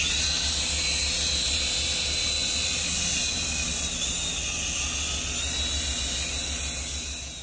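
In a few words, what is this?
toy helicopter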